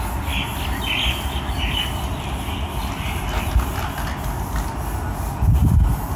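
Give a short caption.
Aerosol spray-paint can hissing in short bursts over steady outdoor ambience.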